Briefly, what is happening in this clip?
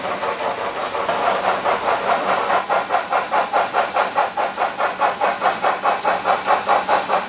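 Model steam locomotive sound from HO-scale Trix H6 Mikados.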